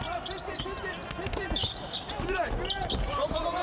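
Basketball being dribbled on a hardwood court during live play, with repeated short bounces amid voices on the court.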